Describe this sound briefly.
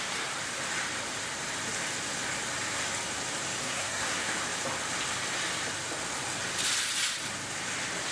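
Steady rush of running water and machinery in a washing tank of shredded plastic flakes, with three short louder sounds spread through it.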